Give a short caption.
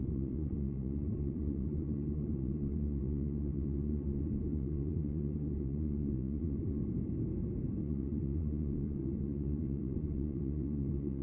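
Cabin noise inside a Boeing 737-800 climbing after takeoff: its CFM56-7B turbofans and the rush of air make a steady, loud, low rumble with a faint hum over it.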